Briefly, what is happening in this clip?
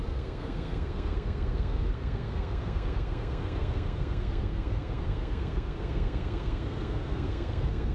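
Ocean surf breaking on the beach in leftover typhoon swell, choppy under an onshore wind, with the wind rumbling on the microphone: a steady rushing noise with no let-up and no distinct events.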